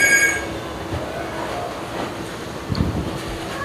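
A bell-like ring made of several steady high pitches, stopping about half a second in, followed by a faint low steady hum.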